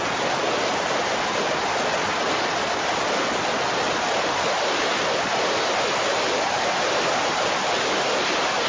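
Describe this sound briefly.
Wind rushing over the handlebar camera's microphone on a Suzuki Raider 150 motorcycle under hard acceleration at high speed, a steady noise that buries the engine.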